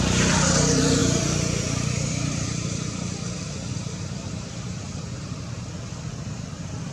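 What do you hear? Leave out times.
Road traffic.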